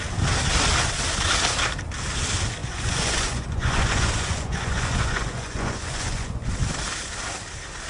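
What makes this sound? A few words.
skis on snow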